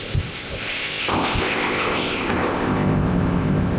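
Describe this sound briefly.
Thunder from close lightning strikes over heavy rain.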